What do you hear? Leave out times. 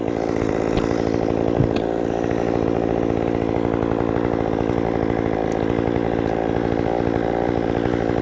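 Chainsaw engine idling steadily.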